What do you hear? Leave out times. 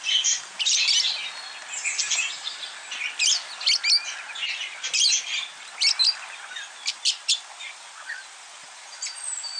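Budgerigars chirping and chattering: a steady stream of short, sharp, high calls.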